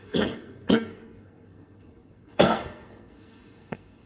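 A person coughing three times: two coughs about half a second apart, then a third a second and a half later.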